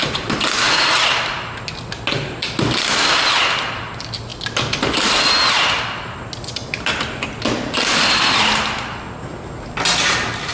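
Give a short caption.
Cordless impact wrench hammering the lug nuts off a car wheel.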